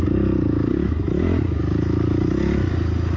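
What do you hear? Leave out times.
Dirt bike engine, heard close up from the handlebars of the bike being ridden, running loud with its pitch rising and falling as the throttle is opened and closed. Rattling from the bike can be heard over the bumps.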